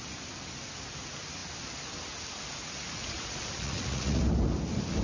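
Heavy thunderstorm rain falling steadily. About three and a half seconds in, a loud, low rumble of thunder breaks in and carries on.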